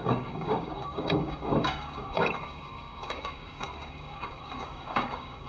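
Drywall knife scraping at loose paper tape on a drywall ceiling seam: short rough scrapes and a series of irregular sharp clicks and knocks, busier in the first half.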